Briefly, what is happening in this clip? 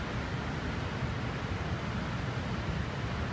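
Steady, even whirring rush from a JR Freight Class EF510 electric locomotive standing at the platform with its equipment running.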